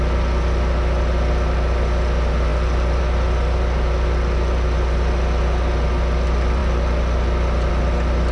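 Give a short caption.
An engine runs steadily.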